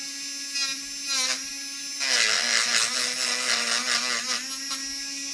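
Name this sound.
rotary tool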